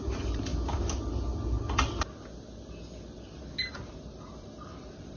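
Kitchen handling noise: knocks and clicks over a low rumble that stop abruptly about two seconds in. Then a faint steady hiss, with one short clink near the middle.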